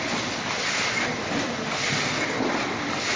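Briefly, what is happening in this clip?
Automatic flatbed die cutting machine running at production speed, cutting and delivering corrugated board sheets.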